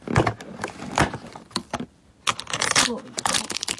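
A cardboard advent calendar door being pressed and torn open, with sharp snaps about half a second and a second in. Then a small clear plastic bag crinkles as it is pulled out of the opening.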